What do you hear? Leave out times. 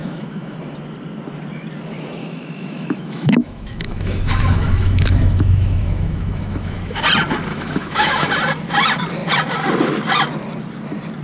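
Baitcasting reel working under the strain of a big catfish on the line.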